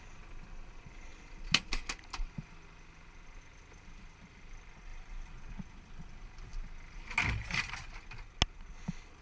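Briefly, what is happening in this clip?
Boat engine idling with a steady low rumble.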